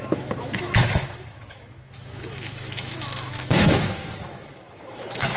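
Aerial fireworks shells bursting: three booms about half a second in, about three and a half seconds in (the loudest) and near the end, each trailing off in echo.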